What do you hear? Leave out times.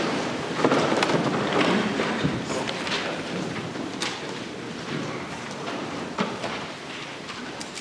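A congregation sitting back down in wooden pews.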